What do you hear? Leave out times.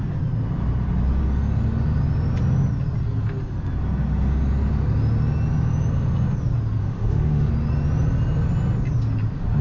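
Semi truck's diesel engine heard from inside the cab, pulling away and accelerating through the gears of its manual transmission.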